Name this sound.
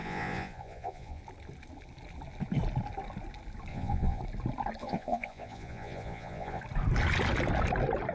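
scuba bubbles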